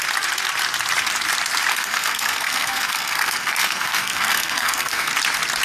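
Large audience applauding: many hands clapping in a dense, steady mass.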